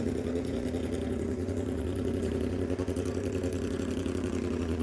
day of champions ... silverstone ... pit lane walkabout ... rode lavalier mics clipped to hat to ls 11 ...